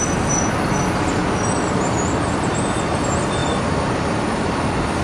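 Steady roar of airport apron noise from a parked airliner and its ground-service vehicles, even and unbroken throughout, with a faint high whine in the first second and a half.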